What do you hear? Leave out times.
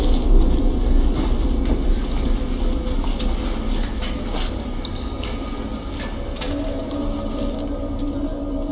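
Horror film soundtrack.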